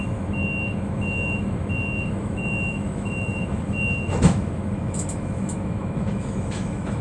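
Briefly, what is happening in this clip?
Inside a DB Class 442 (Bombardier Talent 2) electric multiple unit: steady hum of the standing train.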